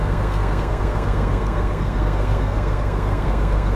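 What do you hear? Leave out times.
Bizon Z056 combine harvester's diesel engine running steadily, a constant low engine hum with no change in speed.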